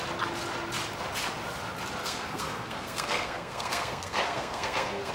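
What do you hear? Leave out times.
A horse walking while being led.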